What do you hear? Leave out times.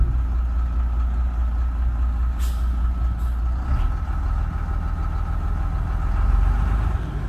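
Dump truck diesel engine running steadily while the tipper body lowers after unloading sand, with a steady thin whine over the engine and a couple of sharp clicks.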